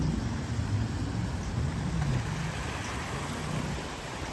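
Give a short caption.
Jet boat engine running hard on the river, its pitch rising and falling as the boat turns and speeds away, over the hiss of spray and rushing water.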